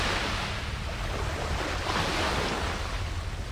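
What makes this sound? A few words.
ocean waves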